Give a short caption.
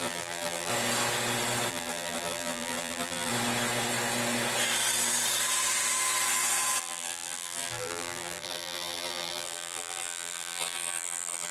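Band saw running steadily, its blade cutting through small pieces of wood. The hiss of the cut grows louder several times over the motor hum.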